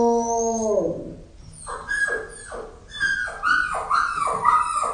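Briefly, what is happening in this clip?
Rottweiler howling: a falling howl.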